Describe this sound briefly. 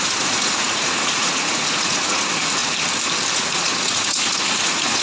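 Heavy rain falling steadily on concrete and walls.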